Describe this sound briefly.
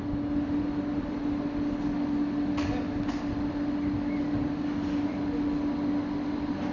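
Electric trains at a station: a steady hum from a standing train.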